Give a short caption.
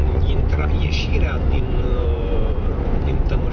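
Car cabin noise while driving slowly: a steady low engine and road rumble heard from inside the car.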